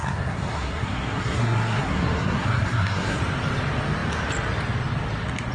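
Steady low rumble of motor traffic, with a few faint clicks.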